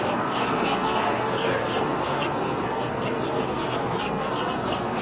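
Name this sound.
birds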